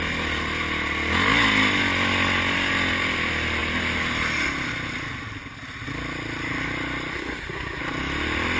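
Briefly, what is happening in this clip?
Sport quad's single-cylinder four-stroke engine running under load on a dirt trail, revving up and easing off again and again as the rider works the throttle.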